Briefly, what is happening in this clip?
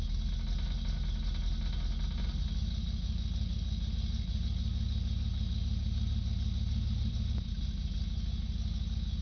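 GM 350 crate small-block V8 idling steadily through a 3-inch single exhaust and Magnaflow muffler.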